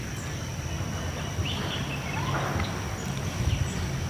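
Outdoor ambience: scattered short bird calls, some gliding in pitch, over a low rumble, with a thin steady high-pitched tone throughout.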